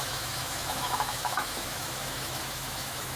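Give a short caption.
Marinated rohu fish steaks sizzling steadily in hot ghee and mustard oil in a kadai, with a few faint clicks as more pieces are laid into the pan.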